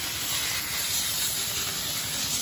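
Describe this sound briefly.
Steady hiss of compressed air from an OLLITAL OLT-P60 dry ice blasting machine running.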